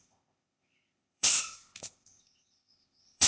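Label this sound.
BB gun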